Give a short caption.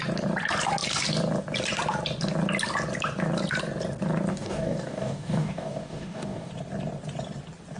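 A cat pawing at shallow water in a bathroom sink, making many small, irregular splashes and patters over a steady low hum.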